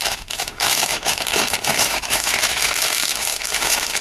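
Clear plastic bag crinkling in a steady run of sharp crackles as it is worked off a handheld radio.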